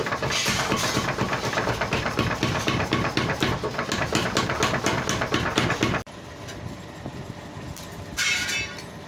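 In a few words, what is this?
hammering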